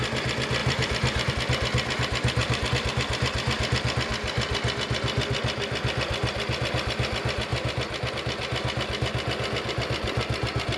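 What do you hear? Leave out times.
Matchless G3LS's 350 cc single-cylinder four-stroke engine idling steadily, with an even beat of firing pulses.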